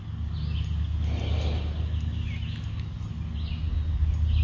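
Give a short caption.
A bird calling over and over.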